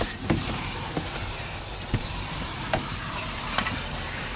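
Hand scraper working over window glass to scrape off stuck-on paint and cement: a steady gritty rasp with a sharp click now and then as the blade catches or strikes.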